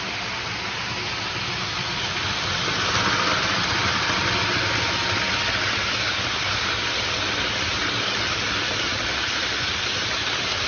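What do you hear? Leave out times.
HO scale model passenger train running on the layout's track, a steady noise of wheels and motor.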